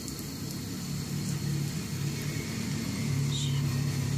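Steady low rumble with a hum, the running background of a kitchen gas range, growing a little louder about three seconds in.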